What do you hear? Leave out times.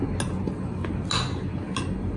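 Metal spoon scraping and tapping against a ceramic bowl while scooping rice to eat.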